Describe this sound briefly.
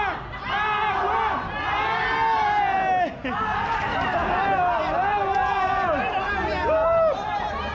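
A crowd of young voices shouting and chanting almost without a break, the high-pitched voices rising and falling, with only brief lulls.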